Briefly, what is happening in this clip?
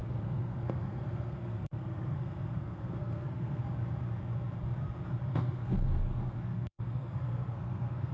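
Steady low rumble with faint, scattered chirps above it.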